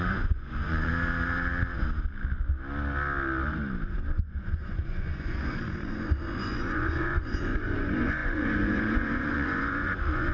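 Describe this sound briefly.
Honda dirt bike's engine revving up and falling back again and again as the rider shifts and rolls on and off the throttle, with brief dips where the throttle is chopped. A steady rush of wind and track noise sits on the helmet-mounted camera's microphone.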